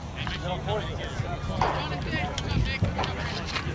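Scattered distant shouts and voices from players and people along the sideline of an outdoor soccer game, over a steady low wind rumble on the microphone. Two sharp knocks stand out, one about two seconds in and one near the end.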